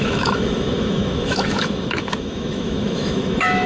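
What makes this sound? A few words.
water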